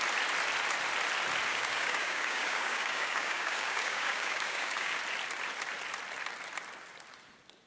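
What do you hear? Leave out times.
Audience applause.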